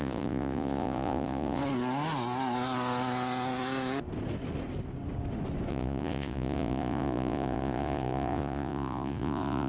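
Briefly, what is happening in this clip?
Off-road race vehicles' engines revving up and down as they drive through desert dirt.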